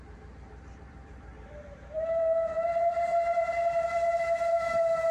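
Steam locomotive whistle blowing one long, steady note about two seconds in, with a hiss of steam over it, cut off near the end.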